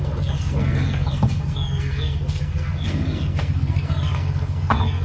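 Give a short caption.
Chickens clucking and chicks peeping around a pig feeder, over a steady low hum. Pigs chew at the trough.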